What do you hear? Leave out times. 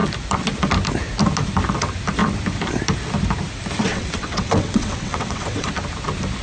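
A seized, rusted screw being turned out of sheet metal with a hand screwdriver: irregular small metallic clicks and scrapes as it backs out, a few louder ones along the way.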